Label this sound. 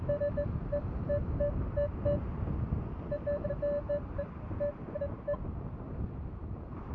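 metal detector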